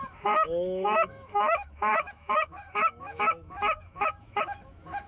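Goose honking and clucking in a rapid, fairly even series, about three to four short honks a second, loud throughout.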